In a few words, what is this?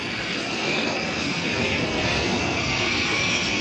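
jet airliner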